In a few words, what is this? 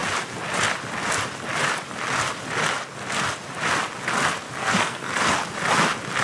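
marching footsteps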